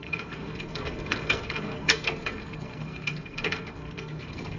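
Pedal-powered metal lathe made in the 1870s running, its gears and mechanism clicking and clattering irregularly over a faint steady whir.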